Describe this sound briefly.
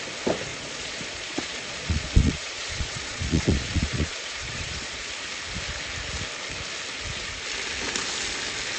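Beef chunks sizzling in hot oil in a wide black saj pan.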